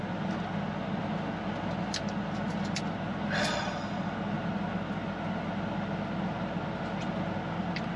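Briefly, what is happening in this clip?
Small window air conditioner running with a steady hum.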